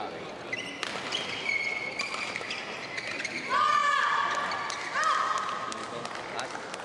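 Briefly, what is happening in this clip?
Badminton doubles rally in a large sports hall: rackets crack against the shuttlecock at irregular intervals and shoes squeal on the court, with voices in the background.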